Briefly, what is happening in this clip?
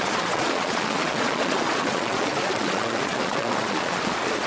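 A steady, even rushing noise like a running stream, with no tones or rhythm: the background track of a subliminal audio, with affirmations embedded beneath it.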